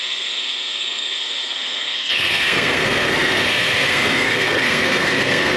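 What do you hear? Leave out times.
Helicopter cabin noise picked up by an onboard camera.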